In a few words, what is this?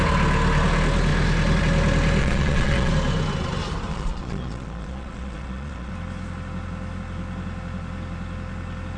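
tractor engine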